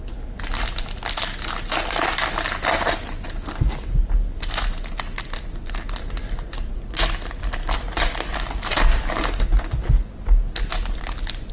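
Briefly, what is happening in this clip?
Shiny foil wrappers of Panini Certified football card packs crinkling and tearing as they are ripped open by hand, in irregular bursts of crackle with sharp rips.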